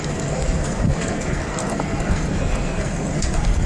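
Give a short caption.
Outdoor street ambience from above a snow-covered city street.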